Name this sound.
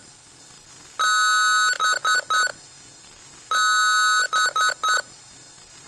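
computer beep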